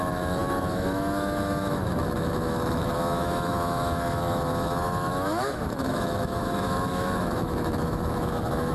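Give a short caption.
1998 Arctic Cat Thundercat 1000's three-cylinder two-stroke engine running under way, its pitch rising and falling with the throttle.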